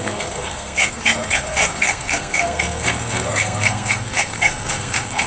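Knife scraping the scales off a snake's skin in quick, regular strokes, about four a second, starting about a second in.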